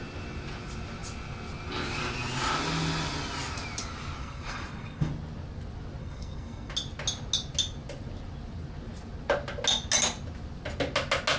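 Kitchen clatter: a short whirring rush about one and a half seconds in, then a string of sharp clinks and taps of dishes and utensils in the second half.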